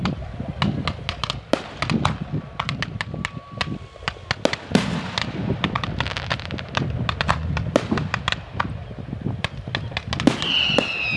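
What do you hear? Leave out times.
Fireworks display: a dense run of bangs and crackling pops.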